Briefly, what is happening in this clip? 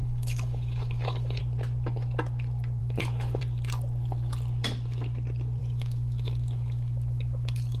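Close-miked eating of a king crab seafood boil.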